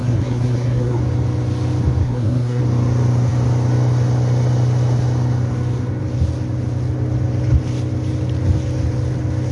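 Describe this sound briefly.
Motorboat engine running steadily at speed, with water rushing off the hull and wind on the microphone.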